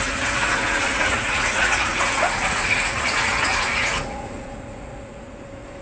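Water running from a wall-mounted water purifier's tap into a stainless steel bowl, stopping suddenly about four seconds in.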